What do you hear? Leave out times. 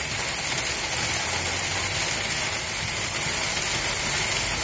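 Torrential rain hitting a car's roof and windshield, heard inside the cabin over tyre and road noise on a waterlogged highway: a steady, dense hiss.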